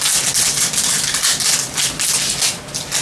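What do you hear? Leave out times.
Trading-card pack wrappers being torn open and cards handled and flicked through: a run of irregular crinkles, rustles and small clicks.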